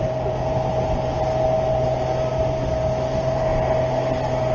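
Honda four-stroke outboard motor running steadily at cruising speed, with a constant high tone over the rush of water and wind as the boat planes along.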